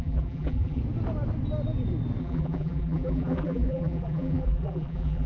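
Steady low riding rumble of a Suzuki Intruder cruiser motorcycle under way, its engine and wind noise mixed together on the camera, with a voice talking over it.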